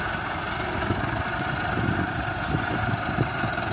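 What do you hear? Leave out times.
Massey Ferguson 385 tractor's diesel engine running steadily as it pulls a tine cultivator through the soil.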